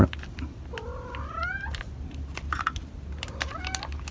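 A cat meowing twice, each call rising in pitch: a longer, louder one about a second in and a fainter one near three and a half seconds in. A soft thump just before the first meow, and scattered crackles of dry leaves underfoot.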